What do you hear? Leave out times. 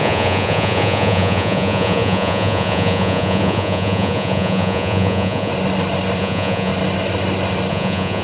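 Kubota DC-70 combine harvester's diesel engine running steadily while harvesting rice: a steady hum over broad mechanical noise, fading gradually as the machine moves away.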